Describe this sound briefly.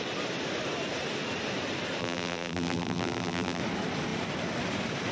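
Large waterfall's falling water, a loud, steady rushing noise with no pitch.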